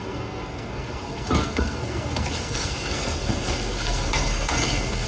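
Small hot dogs sizzling in a frying pan, the frying getting louder and brighter about halfway through as the perforated metal lid is lifted off, with a few sharp metal clinks.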